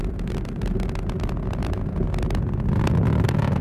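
Atlas V rocket's RD-180 first-stage engine rumbling with a ragged crackle during ascent, growing louder about three seconds in.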